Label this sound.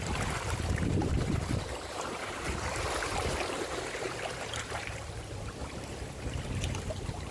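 water waves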